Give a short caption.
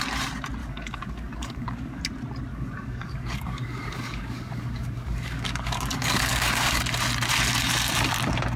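Chewing and the crinkle of paper taco wrappers being handled.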